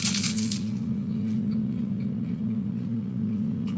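A crisp crunch as a puffed rice cake is bitten into, lasting under a second, followed by faint chewing. A steady low hum sits underneath.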